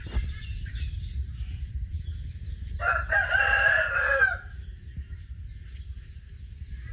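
A rooster crowing once, about two and a half seconds in, a single call lasting roughly a second and a half, with faint high chirps behind it.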